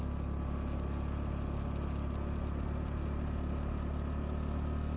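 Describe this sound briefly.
Honda Navi's 109 cc single-cylinder four-stroke engine running steadily while the scooter rides along.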